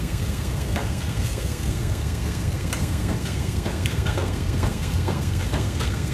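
Duck tongues deep-frying in hot oil in a wok: a steady sizzle full of small pops and crackles. A steady low rumble runs underneath.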